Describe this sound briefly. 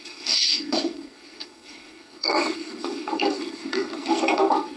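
A metal spoon clinking against a metal pot and scraping around inside it, stirring rice cooked in milk.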